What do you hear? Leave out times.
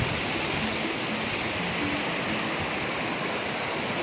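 Steady rush of a waterfall's falling water, an even hiss with no breaks or changes.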